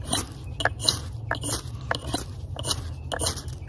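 Ferrocerium rod scraped hard and fast along the blade edge of a Nedfoss 15-inch camp hatchet, a rasping scrape repeated about twice a second to throw sparks.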